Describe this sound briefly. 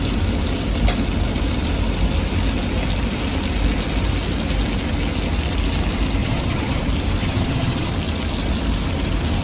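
Fry dumplings (flour dumplings) frying in hot oil in a pot: a steady sizzling hiss full of small crackles.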